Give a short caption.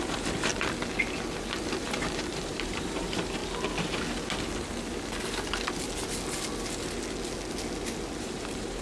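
Shredded cheese sprinkled by hand onto fried rice in a pot: a soft patter of scattered light clicks.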